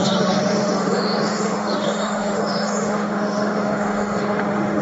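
Small birds chirping in the background, short high chirps and down-slurred notes, over a steady low hum.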